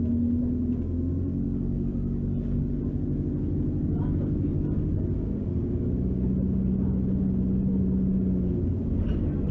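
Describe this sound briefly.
A bus's engine and drivetrain running under way, heard from inside the passenger saloon, its pitch rising and falling again and again as the bus pulls away and changes speed, over a steady road rumble.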